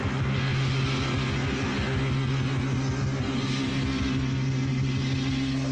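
Instrumental stretch of mid-1980s speed metal from a demo-tape recording: distorted electric guitar holding a low, sustained note over a fast, even pulse.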